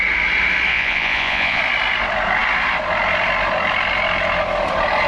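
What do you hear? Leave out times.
Truck engine running hard under load, with people's voices.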